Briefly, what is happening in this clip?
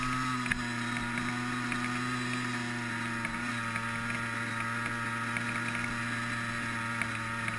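Yamaha Blaster quad's two-stroke single-cylinder engine running steadily under way.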